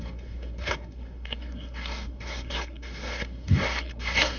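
Metal fork scraping and cutting through a crunchy rehydrated hash brown patty on a metal toaster-oven pan: a string of short, scratchy scrapes, with one dull knock late on.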